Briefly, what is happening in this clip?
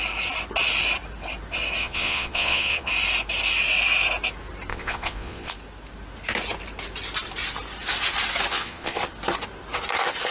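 Felt-tip marker scratching across sketchbook paper in quick, rapid strokes, with paper being rubbed and pressed flat by hand between bouts of drawing.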